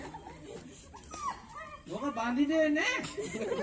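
Whimpering, dog-like cries, starting about a second in and growing louder and higher-pitched, with a rising whine near the end.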